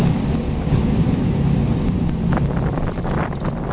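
Tour speedboat's engine running steadily at low speed, a constant low drone, with wind buffeting the microphone.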